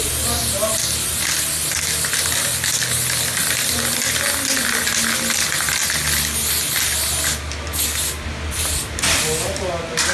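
Aerosol spray-paint can spraying in a close, steady hiss while filling in letters on a wall, breaking into short bursts with brief pauses near the end.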